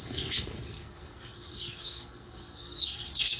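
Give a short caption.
Eurasian tree sparrows chirping continuously, a flock giving many short, high chirps.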